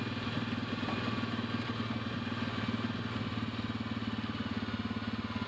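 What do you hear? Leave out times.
ATV engine idling with an even pulse.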